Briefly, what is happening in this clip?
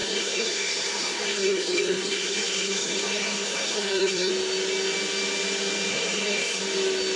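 Canister vacuum cleaner running steadily as its wand nozzle is worked over fabric sofa upholstery: a constant motor whine that wavers slightly in pitch.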